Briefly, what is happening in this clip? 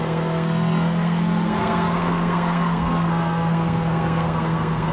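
Alfa Romeo GTV engine under hard throttle, heard from inside the cabin.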